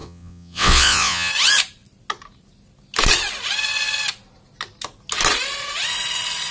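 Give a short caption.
Cordless electric driver unscrewing the clutch pressure-plate bolts of a motorcycle engine.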